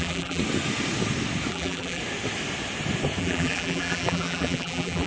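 Brown floodwater pouring over the weir of a full, overflowing reservoir: a steady rushing roar, with wind buffeting the microphone.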